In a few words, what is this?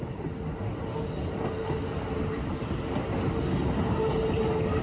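passenger train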